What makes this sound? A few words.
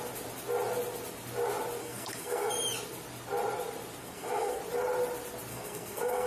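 dog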